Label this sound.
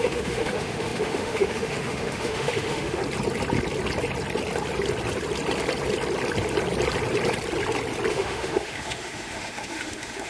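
running water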